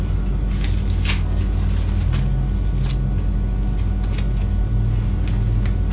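Small paper cutouts handled at close range: faint rustling and scattered small clicks, with two sharper clicks about a second and a half and three seconds in.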